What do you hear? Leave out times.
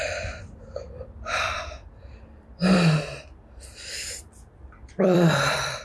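A woman huffing and gasping through her open mouth from the burn of Carolina Reaper peppers, about seven hard breaths in a row. Three of them are voiced, falling-pitched gasps.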